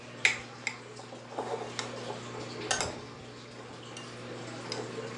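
Metal spoon stirring a chopped vegetable stuffing in a glass bowl, with soft scraping and a few sharp clinks of the spoon against the glass.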